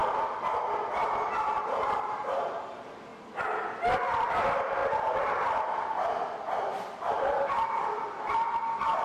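Dogs barking and yipping almost without a break, several at once, with a short lull about three seconds in.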